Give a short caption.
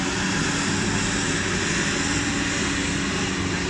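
Heavy diesel machinery running steadily: a low engine drone with a steady hum, under a broad hiss.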